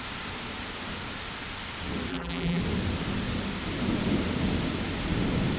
Eastside, Milwaukee, WI, USA - thunderstorm
Rainy, windy, rolling thunder, much traffic on wet pavement.